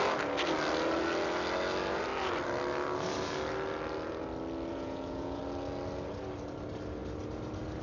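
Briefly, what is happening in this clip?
Two V8 muscle cars, a Dodge Challenger and a Chrysler 300 SRT8 with its Hemi V8, idling at the drag-strip start line.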